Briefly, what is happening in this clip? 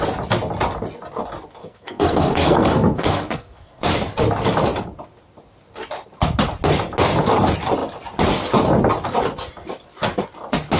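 Boxing gloves punching a hanging heavy bag.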